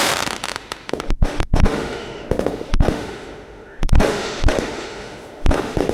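Fireworks display going off: volleys of sharp bangs about every second and a half, each fading away before the next.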